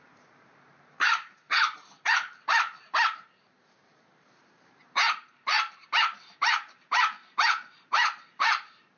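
Maltese puppy barking in play at another puppy, sharp barks about two a second: five, a pause of about two seconds, then eight more.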